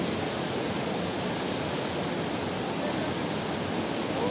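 Steady rushing of water from a rocky stream with small rapids, close to a waterfall.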